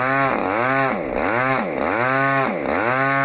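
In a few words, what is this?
model aircraft engine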